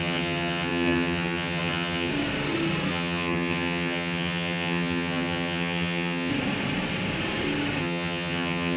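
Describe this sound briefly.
Electric micromotor handpiece driving an FUE extraction punch, running with a steady whir and hiss and a faint high tone, without letting up.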